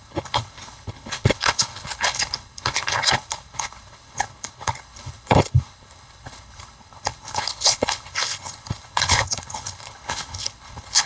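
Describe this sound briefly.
A bundle of die-cut stickers being handled and sorted by hand: faint rustling and crinkling with many irregular sharp crackles.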